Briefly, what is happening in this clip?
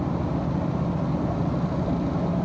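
Diesel engines and running noise of the Hokuto limited-express diesel train, heard inside the passenger cabin as a steady drone while the train runs.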